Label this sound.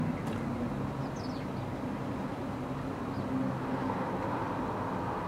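road traffic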